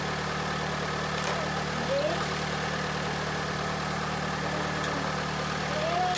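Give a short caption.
Car engine idling steadily after a jump-start from a dead battery, with a few sharp clicks from the booster cable clamps being handled.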